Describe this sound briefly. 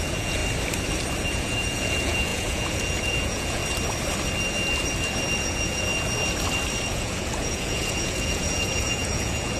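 Ganges river in flood rushing over submerged ghat steps: a steady, even rush of fast-moving water, with a steady high-pitched tone above it.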